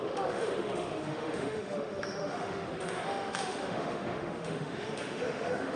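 Table tennis balls clicking off bats and tables from several games at once, in quick irregular strings. The clicks echo in a large sports hall over a murmur of voices.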